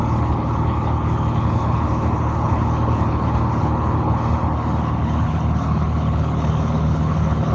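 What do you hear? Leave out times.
Steady drone of a Piper Dakota's six-cylinder Lycoming O-540 engine and propeller in cruise, heard from inside the cabin.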